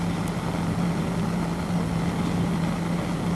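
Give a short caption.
A steady low hum over a constant hiss.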